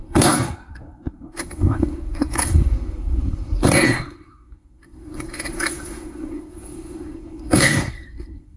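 Spencer lever-action repeating rifle fired three times, about three and a half seconds apart. Each shot is followed by the brief ring of a steel target being hit.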